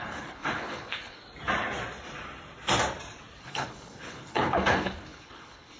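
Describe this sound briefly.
Pool balls being struck and knocking together on a coin-operated pub pool table, with heavier thuds of balls dropping into the pockets.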